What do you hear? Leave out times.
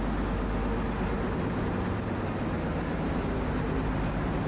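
Loud, steady drone of diesel machinery running in a ship's engine room, with a few steady low hums under an even roar.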